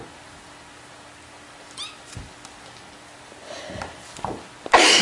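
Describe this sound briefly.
Kittens playing on a wooden floor.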